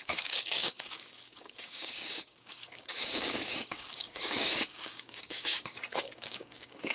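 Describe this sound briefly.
A person slurping noodles in spicy red sauce off chopsticks, in several long sucking pulls.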